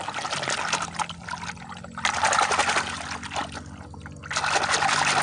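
Water splashing and sloshing as a hand scrubs wet sand off a plastic toy dump truck in shallow muddy water, in two louder spells with a lull about three and a half seconds in.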